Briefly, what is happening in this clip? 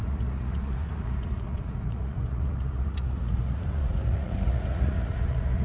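Car engine pulling hard.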